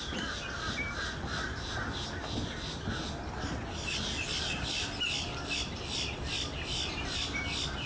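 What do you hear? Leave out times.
Wild birds calling.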